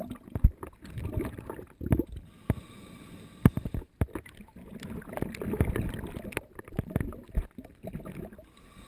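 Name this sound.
water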